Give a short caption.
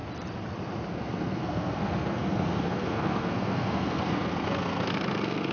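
A long column of motorcycles riding past, many engines droning together, the sound swelling and easing as groups of bikes go by.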